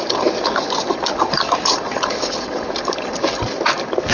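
Plastic-gloved fingers rummaging through raw shrimp in a glass bowl of marinade: wet sloshing with a run of small clicks and squelches.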